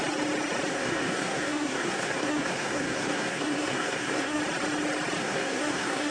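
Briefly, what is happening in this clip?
Ship's engine-room machinery running: a loud, steady roar with a constant hum underneath.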